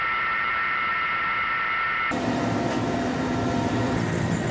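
Mi-8AMTSh transport helicopter running on the ground, its turbine engines and rotor giving a steady high whine over a rushing noise. About two seconds in, the sound cuts abruptly to the denser, fuller drone heard inside the helicopter's cabin.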